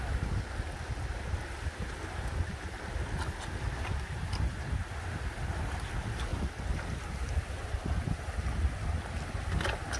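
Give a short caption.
Shallow river rushing over rocks and small rapids, a steady hiss, with wind buffeting the microphone as a low rumble.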